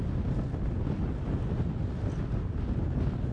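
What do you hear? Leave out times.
Steady rumble of wind buffeting the microphone while moving along a road.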